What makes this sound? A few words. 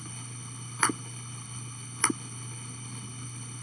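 computer mouse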